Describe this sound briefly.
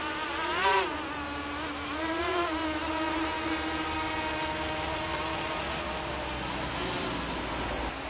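Mini tricopter's electric motors and propellers buzzing in flight, the pitch dipping and rising as the throttle changes.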